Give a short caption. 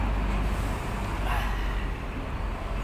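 Steady low rumble of an idling engine.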